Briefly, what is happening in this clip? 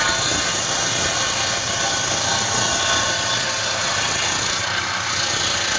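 Table saw with a large circular blade cutting wood.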